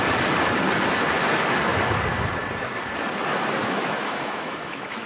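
Ocean surf: a steady wash of waves that fades out slowly.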